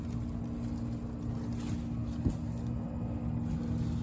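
A steady low mechanical hum with a low rumble beneath it, from a motor or engine running in the background, with a single sharp click about two and a half seconds in.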